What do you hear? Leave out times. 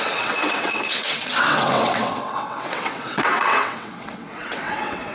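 Light clinking and clattering.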